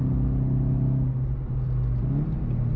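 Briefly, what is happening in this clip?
Volkswagen Golf 7 GTI TCR's 2.0-litre turbocharged four-cylinder engine heard from inside the cabin over constant road and tyre noise. The engine holds a fairly steady low note while the car brakes for a slow corner.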